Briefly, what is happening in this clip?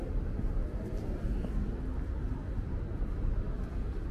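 Steady low rumble of distant vehicle noise.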